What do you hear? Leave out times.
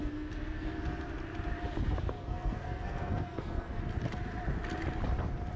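Wind buffeting the microphone on a moving Sherman electric unicycle.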